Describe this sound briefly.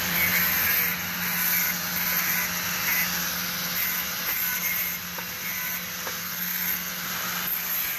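Handheld angle grinder running continuously with a steady motor whine, its disc grinding against the friction material of car brake pads. The grinding noise swells and eases as the pads are pressed to the disc and moved.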